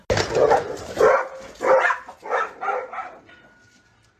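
A dog barking about five times, each bark roughly two-thirds of a second apart, the first one loudest.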